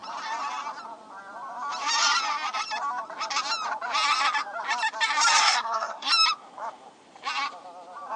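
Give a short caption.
Geese honking.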